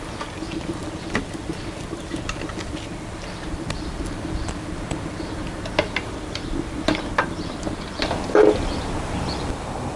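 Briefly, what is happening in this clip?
Small twig fire crackling inside a Kelly Kettle's fire base and chimney: scattered small pops and ticks over a faint steady low hum.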